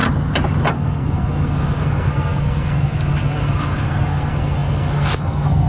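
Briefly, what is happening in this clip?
Low steady hum of an idling diesel truck engine.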